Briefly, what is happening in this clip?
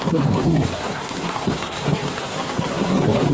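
Heavy rain pouring, with low rumbles of thunder rising and falling underneath.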